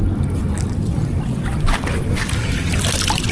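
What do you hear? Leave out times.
Cast net being hauled in through shallow water at the shoreline.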